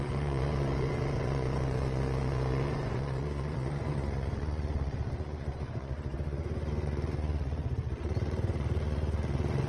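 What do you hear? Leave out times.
Polaris Sportsman 570 ATV's single-cylinder engine running under way, its pitch dropping and climbing again several times as the rider eases off and accelerates.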